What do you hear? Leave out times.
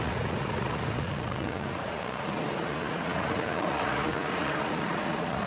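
HAL Light Combat Helicopter hovering low, its main rotor and twin Shakti turboshaft engines running steadily with a constant high turbine whine.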